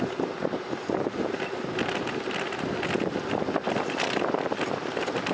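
Wind rushing over the microphone during a bicycle ride on a paved path, with steady tyre noise and a rapid scatter of small clicks and rattles from the moving bike.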